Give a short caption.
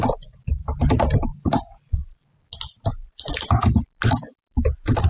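Typing on a computer keyboard.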